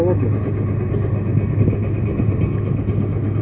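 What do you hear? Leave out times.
Steady low hum of an idling vehicle engine.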